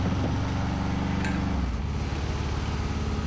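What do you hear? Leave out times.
Spider lift's engine running the hydraulics as the boom raises the basket.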